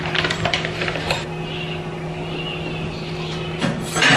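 A paper-and-plastic mix packet crinkling as it is torn open, followed by a quieter stretch and a louder clatter near the end.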